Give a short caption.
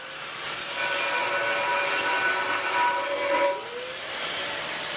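Angle grinder with a cutoff wheel cutting a slot through a steel bumper. The motor's pitch dips and recovers as the wheel bites into the metal.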